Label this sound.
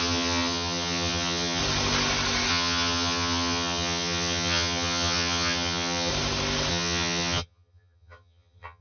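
power tool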